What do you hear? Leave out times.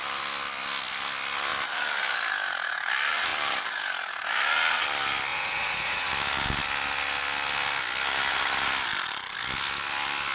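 Pumpkin PTT2-26DFR rotary hammer in chisel mode, hammering its chisel bit into concrete and chipping it away.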